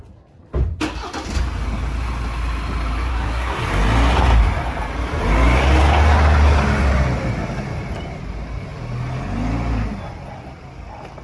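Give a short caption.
A car engine accelerating as the vehicle drives off, with a steady rushing noise.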